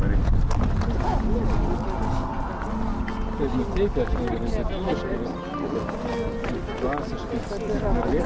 Šiaulių rajonas, Lithuania - hill of crosses-Šiauliai
hill of crosses-Šiauliai
7 August